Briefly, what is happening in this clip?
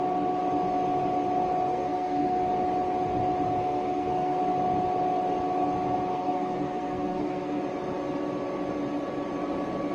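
Standing KuMoYa 145 and 381-series electric train cars humming steadily, several fixed tones from their running on-board equipment.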